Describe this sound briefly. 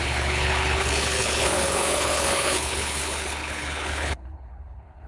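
Abrasive chop saw cutting through a steel round bar.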